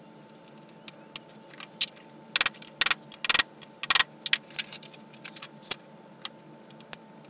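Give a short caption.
Steel universal-joint parts clinking and clicking against each other and the bench vise as the joint is put back together.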